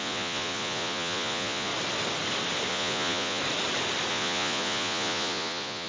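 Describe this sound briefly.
Steady rush of water falling down a mountain waterfall, an even hiss with no breaks.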